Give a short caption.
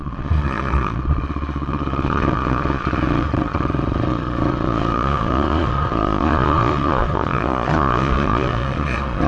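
Dirt bike engine running as the bike rides over a rough forest trail, with clatter and knocks from the bike bouncing over ruts.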